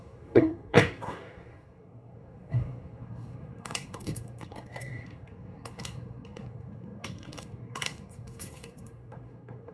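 A bunch of keys on a metal keyring jangling in the hand in several short bursts while a plug-in socket tester is pushed into a wall outlet. Two sharp clacks come about half a second in, and a steady low hum runs underneath from about one and a half seconds in.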